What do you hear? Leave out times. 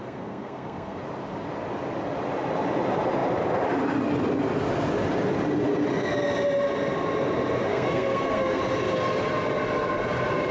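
LNER Class 801 Azuma electric train arriving and slowing along the platform.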